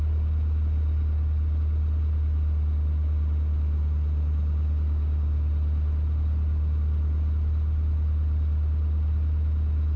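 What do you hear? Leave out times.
Cessna 152's four-cylinder Lycoming O-235 engine and propeller running at a steady setting: a loud, unchanging low drone.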